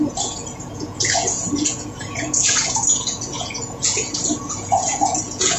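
Ramyun noodles in broth simmering in a stainless-steel pan, faint irregular bubbling and popping.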